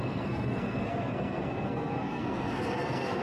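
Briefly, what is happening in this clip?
New York City subway train with R142-family cars pulling out of an underground station: a low hum and wheel rumble.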